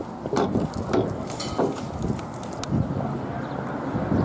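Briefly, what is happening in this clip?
Street ambience with wind buffeting the microphone, passing car traffic and people's voices. The sound changes abruptly a couple of times.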